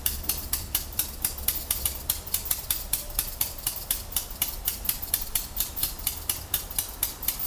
Buckingham 5 Train @ Charlottesville Station - Buckingham 5 train @ Buckingham Branch Charlottesville Station, train sound recorded from distance